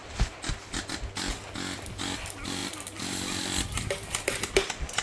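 Several short buzzing bursts of airsoft electric-gun fire, the longest about a second long a little past the middle, over crunching footsteps in dry fallen leaves.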